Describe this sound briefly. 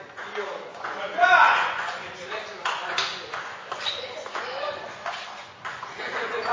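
Table tennis ball clicking repeatedly off the paddles and the table during rallies.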